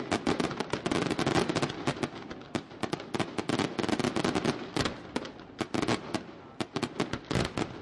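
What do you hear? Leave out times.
Fireworks display firing a dense barrage of aerial shells and mines: rapid, overlapping bangs and crackle with hardly a gap.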